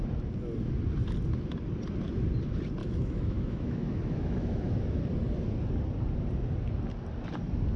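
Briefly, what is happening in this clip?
Steady rushing roar of water pouring over a dam spillway, with a few light clicks scattered through it.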